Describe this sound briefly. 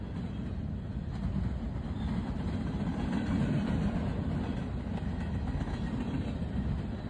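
Freight cars of a passing mixed freight train (boxcars, covered hoppers, tank cars) rolling by close to the track: a steady low rumble of steel wheels on the rails, with the clatter of wheelsets over rail joints.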